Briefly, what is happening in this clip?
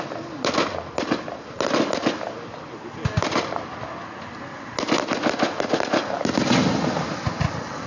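Fireworks display.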